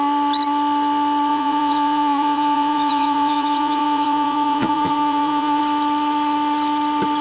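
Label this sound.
motor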